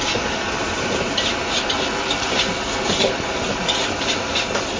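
Metal spatula scraping and clinking against a wok as fried rice is stir-fried, in short irregular strokes a few times a second, over a steady hiss. A sharp knock of the spatula on the wok comes right at the start.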